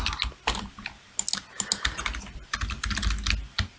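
Typing on a computer keyboard: a run of faint, unevenly spaced keystrokes.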